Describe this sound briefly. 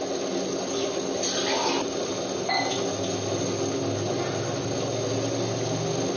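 Gulab jamun dough balls frying in hot oil in a pan: a steady low sizzle.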